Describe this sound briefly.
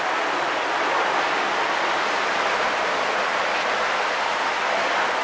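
Small ocean waves breaking and washing on a sandy beach, blending into a steady hiss of surf.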